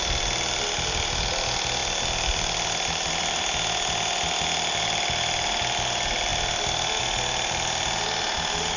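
Artisan Tool cordless battery pressure washer running steadily, its motor and pump giving a steady high whine, with the water jet from a spinning cyclone (rotating) nozzle hissing onto concrete.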